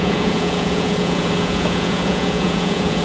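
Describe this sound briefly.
Electric woodworking sanders running.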